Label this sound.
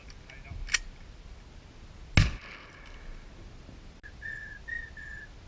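duck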